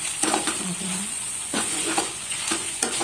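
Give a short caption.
Gongura and spinach leaves frying with garlic and tempering spices in a non-stick kadai, sizzling steadily while a metal spoon stirs and scrapes them, with frequent irregular scrapes and taps of the spoon on the pan.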